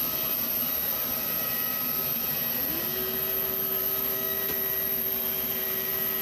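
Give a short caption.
Jet airliner noise heard at the aircraft's open door.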